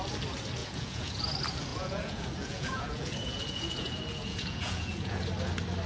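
Outdoor street ambience: a motor vehicle's engine hums steadily and grows louder about four and a half seconds in, with faint background voices. A thin, high, steady whistle is heard briefly about halfway through.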